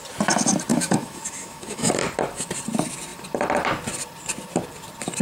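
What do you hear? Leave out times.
Sharp clicks and knocks of pine boards and wooden dowels being handled and fitted on a workbench.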